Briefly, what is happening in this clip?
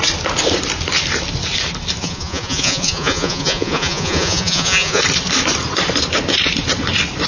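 Close-up eating sounds: wet chewing and gnawing of meat off a chicken leg bone, with many small clicks of chopsticks and dishes.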